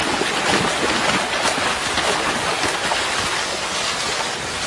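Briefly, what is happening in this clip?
Rushing river water and splashing as a brown bear runs through shallow water.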